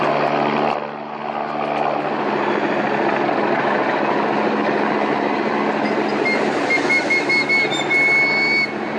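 Firefighting helicopter hovering low over the sea with a water bucket slung beneath: the rotor and turbine run steadily, with a steady low hum. The sound changes abruptly about a second in. Near the end, a high tone repeats several times.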